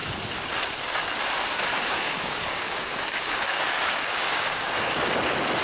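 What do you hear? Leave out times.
Skis sliding over a groomed snow track, a steady hiss, with wind on the microphone.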